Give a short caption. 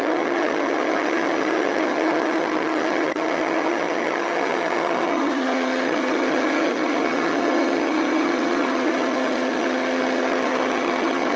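Yamaha TW125's air-cooled single-cylinder four-stroke engine running steadily under way, over a constant rush of wind and road noise.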